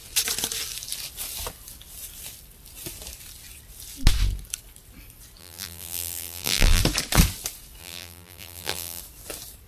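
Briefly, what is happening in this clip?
Dead wood being broken and pulled from undergrowth: a series of sharp, loud cracks of snapping branches, with rustling and crunching of twigs and leaves in between.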